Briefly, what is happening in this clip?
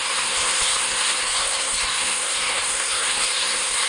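Angle grinder with a sanding disc running steadily as it sands a resin screwdriver handle.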